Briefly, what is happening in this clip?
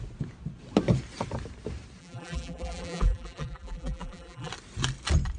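Handling noise inside a car: an irregular run of rustles, clicks and light clinks as objects and clothing are moved about.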